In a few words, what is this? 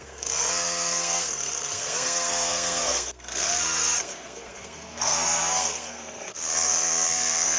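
tractor engine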